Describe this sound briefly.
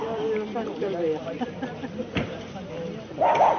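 A dog barking.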